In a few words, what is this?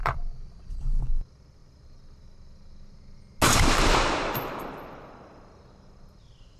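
rifle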